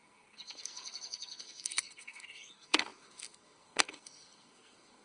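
Thin strips of smoking wood broken by hand and tossed into a plastic bucket: three sharp cracks about a second apart, starting about two seconds in. Before them a bird trills briefly at high pitch.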